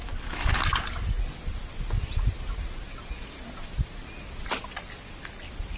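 An insect's steady high-pitched trill runs throughout, with low rumbling noise about half a second in and again around one and a half to two and a half seconds in, and a few faint clicks.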